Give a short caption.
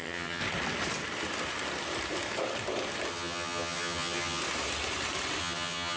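An O-gauge model train, a 1997 Santa Fe Warhorse Hudson steam locomotive pulling passenger cars, running steadily around the track with a continuous rumble of wheels and motor.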